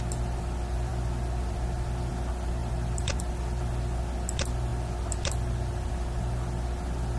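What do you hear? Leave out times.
Computer mouse button clicks.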